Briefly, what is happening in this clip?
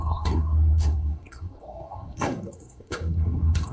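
Wire mesh being handled and shifted, giving irregular light clicks and rattles, over a low rumble.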